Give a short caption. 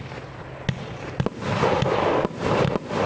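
A 36-shot, 1.2-inch fireworks cake (TKB231 "Graffiti") firing shot after shot.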